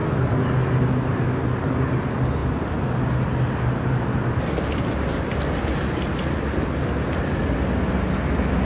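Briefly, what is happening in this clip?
Steady city traffic noise.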